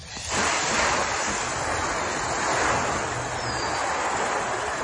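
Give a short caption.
Garden hose trigger nozzle on its shower setting spraying water.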